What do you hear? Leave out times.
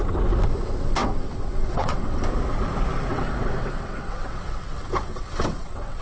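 Truck engine and cab noise: a loud, steady low rumble recorded from inside the cab of a slow-moving crane truck. About six sharp knocks or rattles come at uneven intervals over it.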